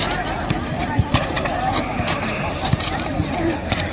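Futsal game ambience: scattered, distant voices of players and spectators, with a few short sharp knocks from the ball and shoes on the asphalt court.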